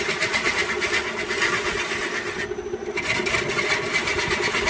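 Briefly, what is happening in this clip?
Wood lathe running with a steady motor hum while a hand-held turning tool cuts into a spinning bamboo workpiece, giving a rough shaving hiss.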